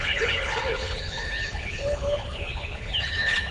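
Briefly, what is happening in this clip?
Many birds chirping and singing together, dense high twittering throughout.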